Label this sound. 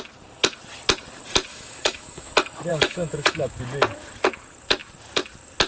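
hammer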